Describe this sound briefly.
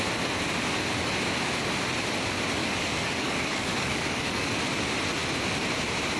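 A waterfall in flood, swollen by flash-flood runoff: a loud, steady rush of muddy water churning over rock ledges, unbroken throughout.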